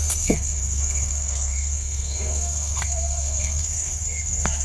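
Steady high-pitched drone of insects, with a bird giving a short falling chirp every second or so.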